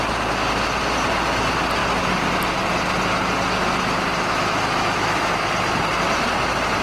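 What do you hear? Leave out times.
Caterpillar 3116 6.6L inline-six turbo diesel of a bucket truck running steadily at idle.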